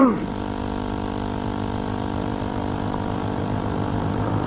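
A steady hum with many even overtones under a faint hiss, unchanging through a pause in a talk over a public-address microphone. At the very start, the amplified tail of a man's spoken word dies away.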